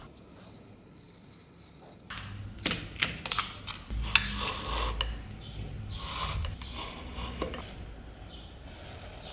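Utility knife cutting a leather strip along a steel ruler: scattered light clicks and scrapes of the blade and metal ruler on the bench, starting about two seconds in, with a dull bump about four seconds in.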